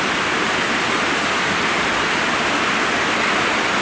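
A fast-flowing river rushing, a steady even hiss of running water.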